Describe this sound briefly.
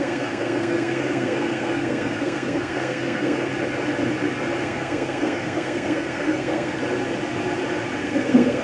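MakerBot Replicator 2 3D printer running a print: the stepper motors whir in steady tones as the extruder carriage moves, over the hum of the extruder's cooling fan.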